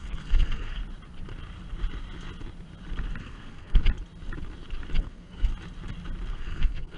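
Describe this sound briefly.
Mountain bike running fast down a dirt trail: steady tyre noise on the dirt with frequent sharp knocks and rattles as the bike hits bumps and rocks, over a low rumble of wind on the microphone.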